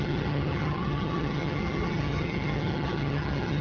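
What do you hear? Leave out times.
Steady street noise heard from inside a stopped car: the car's engine running, with a large crowd of marchers passing ahead.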